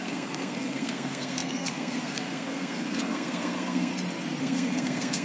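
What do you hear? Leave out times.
Steady low machine hum, with a few faint light clicks of small metal parts being handled as nuts are fitted onto the terminal studs of an electric iron's plug connector.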